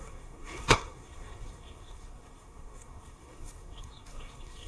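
A single sharp snip about a second in: orange-handled pruning snips closing through a succulent's woody stem. Faint bird chirps sound in the background.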